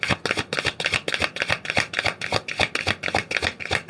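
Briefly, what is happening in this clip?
A deck of oracle cards being shuffled by hand, overhand.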